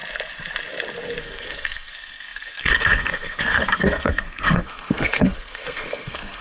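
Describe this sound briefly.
Underwater sound picked up by a camera in its waterproof housing.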